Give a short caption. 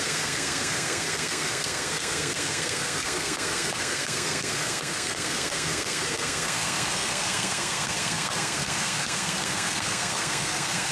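Shallow rocky stream running steadily.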